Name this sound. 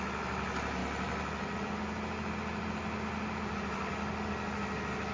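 tractor engine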